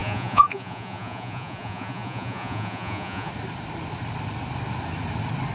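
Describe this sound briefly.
Floodwater rushing across a road and pouring over its broken edge: a steady rushing noise.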